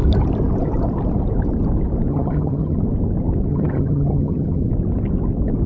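Underwater ambience of water and rising air bubbles: a steady low wash with small bubbling pops and crackles.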